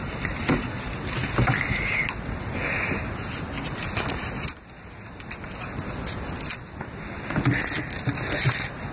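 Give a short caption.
Plastic packaging crinkling and rustling as the bands and protective film are peeled off a new Casio fx-300ES Plus scientific calculator. The rustling comes in irregular bouts, with scattered sharp clicks and taps of handling.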